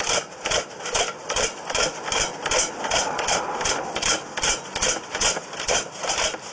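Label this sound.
sewer camera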